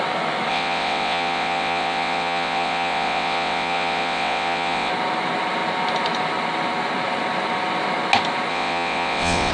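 Steady room noise, an even hiss with a faint steady hum, broken once by a single sharp click about seven and a half seconds in.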